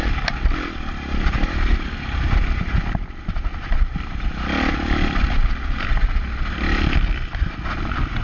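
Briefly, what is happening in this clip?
Dirt bike engine ridden hard on a rough trail, revving up and down continuously as the throttle is worked, with the bike clattering over the ground.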